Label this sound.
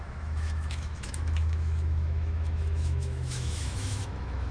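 vehicle engine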